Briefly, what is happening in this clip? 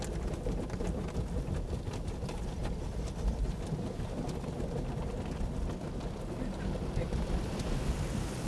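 Automatic car wash heard from inside the car: water spray and wash brushes drumming and slapping on the windshield and body over a low rumble.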